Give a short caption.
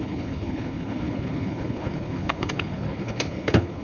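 Toolbox drawers being pulled open and pushed shut, with sharp metal clacks and knocks as they hit their stops and the tools inside shift, over a steady low mechanical hum.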